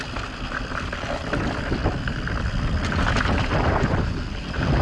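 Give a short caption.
Mountain bike rolling fast down a dirt singletrack: a steady rumble of knobby tyres on packed dirt under wind buffeting the action camera's microphone.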